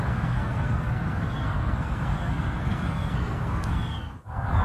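Steady low background rumble with no distinct strike, and a few faint, short, high, falling chirps in the middle; the rumble drops out briefly near the end.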